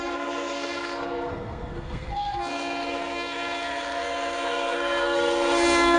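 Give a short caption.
A Nathan RS3L five-chime air horn on a GE Dash 8-40CW locomotive sounds three blasts.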